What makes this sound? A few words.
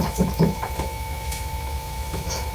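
soap stirring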